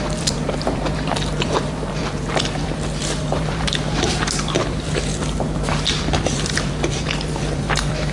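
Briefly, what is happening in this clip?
Close-up eating: chewing and biting on a mouthful of rice and fried greens, with many short, irregular wet mouth clicks and smacks. A steady low hum runs underneath.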